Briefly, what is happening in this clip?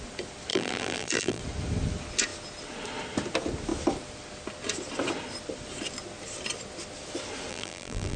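Scattered, irregular light clicks and taps with several sharper knocks, from hands working a toothed rubber timing belt onto the sprockets of a VAZ 8-valve engine.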